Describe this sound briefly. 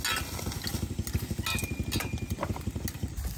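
Tongs stirring vegetables in a metal bowl on a charcoal grill.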